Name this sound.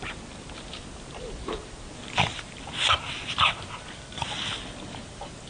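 dog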